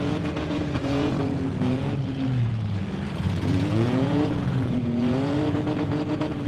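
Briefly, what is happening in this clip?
Engines of several 1990s-and-newer demolition derby cars revving hard, the pitch climbing and dropping again and again as they push and ram each other in the mud.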